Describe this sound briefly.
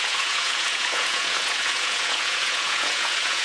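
Whole chicken deep-frying in hot oil in an aluminium pot: a steady sizzling hiss.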